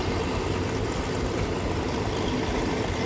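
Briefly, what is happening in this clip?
Passenger train running along the track, heard from aboard at an open window or door: a steady, loud rumble of the carriage and wheels on the rails, unchanging throughout.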